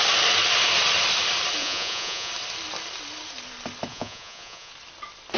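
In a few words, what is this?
sizzling ghee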